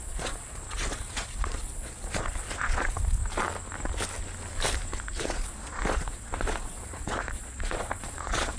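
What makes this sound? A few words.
footsteps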